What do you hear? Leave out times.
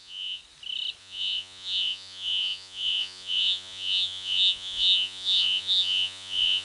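Cricket chirping.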